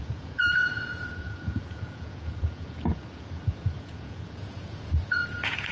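A bird gives a clear, steady whistled note twice, each lasting about a second. There is a single sharp tap a little past halfway. Near the end a flat blade is pushed into the dry grass and soil over a spider burrow with a short crackling rustle.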